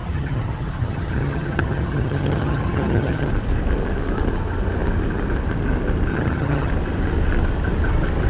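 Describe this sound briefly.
City street ambience.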